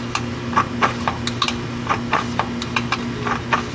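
Small hand-operated fluid pump on a gear oil bottle being stroked to feed oil into the rear differential: a run of light, irregular clicks, several a second, over a steady low hum.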